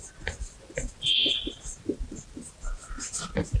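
Felt-tip marker writing on a whiteboard: faint, short strokes with a brief squeak about a second in and a few light taps near the end.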